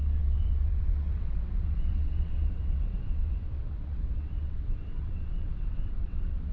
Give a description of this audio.
Matsu Pilgrimage Procession, Firecrackers and fireworks